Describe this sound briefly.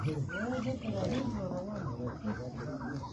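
Chukar partridges calling together, a continuous chorus of overlapping, rising-and-falling calls with no pause.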